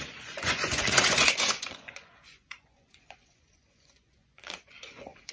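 Paper wrapper around a Rice Krispie treat crinkling and rustling as the treat is handled, for about two seconds. Then it goes almost quiet, with a few faint clicks of biting and chewing.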